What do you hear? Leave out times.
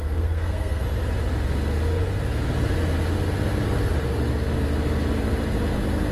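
Car driving on city streets: a steady low rumble of engine and road noise.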